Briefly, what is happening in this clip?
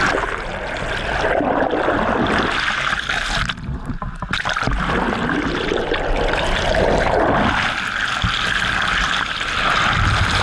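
Steady rush and gurgle of seawater streaming past an underwater camera's housing as it is towed through the sea from a moving boat.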